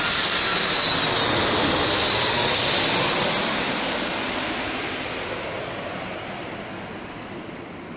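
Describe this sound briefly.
Twin-engine jet airliner passing low overhead on final approach.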